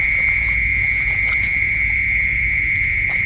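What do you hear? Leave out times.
A continuous high-pitched chorus of night-calling animals holding one steady pitch, with a few faint short splashes of hands working in shallow muddy water.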